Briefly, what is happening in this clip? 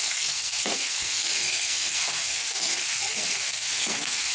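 Spiced mashed-potato filling sizzling in oil in a nonstick frying pan, with a steady hiss. A steel spatula scrapes and presses through it a few times as it is stirred and fried.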